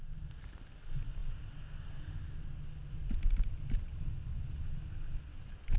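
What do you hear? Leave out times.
Wind buffeting the microphone of an action camera on a bicycle descending a paved road, a dense low rumble with frequent small knocks and rattles from the bike over the surface.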